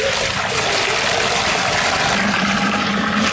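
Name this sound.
water pouring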